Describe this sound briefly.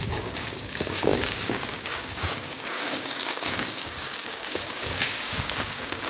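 Plastic mailer bag and bubble wrap crinkling and rustling as hands tear a package open and pull out a cardboard box.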